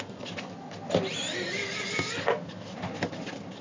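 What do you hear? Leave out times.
Electric precision screwdriver backing out small screws.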